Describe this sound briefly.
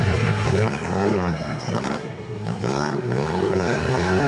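Vintage car engine revving up and down as it manoeuvres at low speed, its pitch rising and falling again and again.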